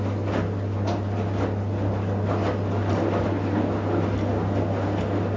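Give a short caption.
Electrolux EWF 16589 W front-loading washing machine in the wash phase of a 60 °C cotton program: the drum turning wet laundry, with a steady low motor hum under a swishing tumble and faint scattered knocks.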